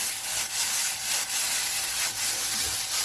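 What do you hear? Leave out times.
Rustling and crinkling of disposable plastic food-prep gloves as hands shape minced meat into balls.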